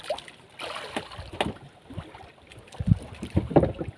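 Water slapping against the hull of a small wooden fishing boat: irregular knocks and short splashes.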